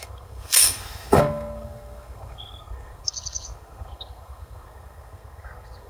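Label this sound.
pistol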